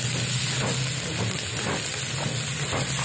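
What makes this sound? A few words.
grilling fish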